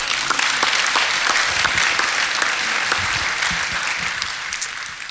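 A church congregation applauding, a dense patter of many hands clapping that tapers off near the end.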